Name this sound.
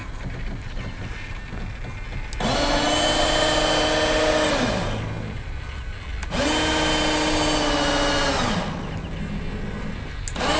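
electric motor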